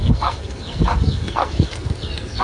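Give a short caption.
Chickens clucking over and over, with short high chirps throughout, while a wood fire under the pot crackles with sharp clicks.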